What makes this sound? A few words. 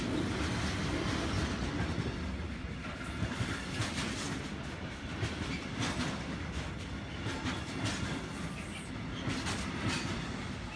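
train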